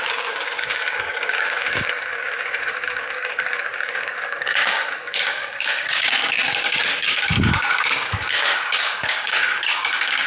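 Three marbles rolling down a plastic marble run: a steady rolling rattle through the clear plastic tubes and chutes. From about halfway through there is a quick flurry of clicks and clatters as they drop through the pieces and knock against the track.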